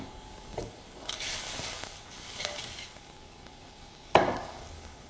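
Metal utensil clinking and scraping in a stainless steel skillet as pieces of pan-fried tofu are lifted out, with a few light clicks and one louder ringing clank about four seconds in.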